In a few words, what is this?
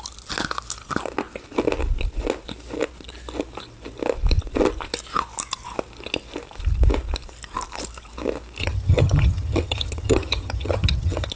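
chewing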